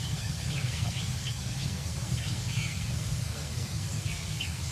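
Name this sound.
bird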